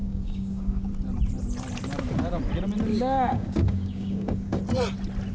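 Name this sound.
voice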